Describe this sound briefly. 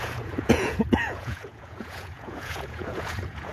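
A small craft moving over floodwater.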